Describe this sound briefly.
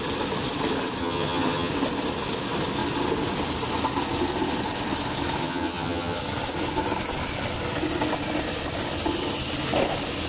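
Tube ice machine running during its ice harvest: a steady mechanical hum from its Bitzer piston compressor and air-cooled condenser fans, over a continuous clatter of 22 mm ice tubes sliding out of the stainless discharge chute into a plastic basin.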